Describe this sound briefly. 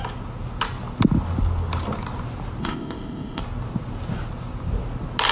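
Pink slime squishing and popping as a capuchin monkey's fingers poke and squeeze it, in a few short separate squelches and clicks.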